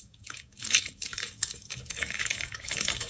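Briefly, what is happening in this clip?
Soaked bar soap squeezed and crushed by hand, its softened layers crunching and crackling as it breaks apart into mushy chunks.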